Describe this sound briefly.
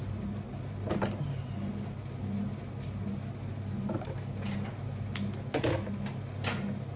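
Steady low machine hum with a regular throb. Over it come scattered light clicks and rustles of flower stems and blooms being handled and pushed into an arrangement.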